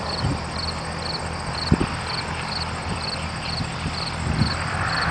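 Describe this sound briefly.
Crickets chirping in a steady, regular rhythm over the low steady hum of a distant taxiing gyroplane's engine.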